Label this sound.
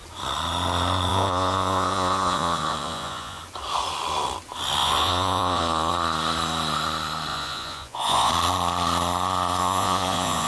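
snoring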